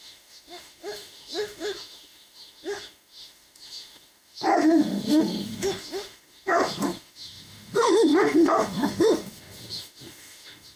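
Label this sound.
dog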